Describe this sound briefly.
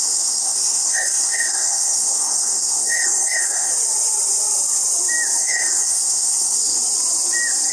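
Steady high-pitched insect drone.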